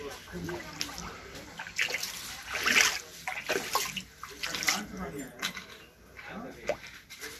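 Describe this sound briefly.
Footsteps splashing and sloshing through shallow floodwater on a hard floor, with people talking faintly in the background.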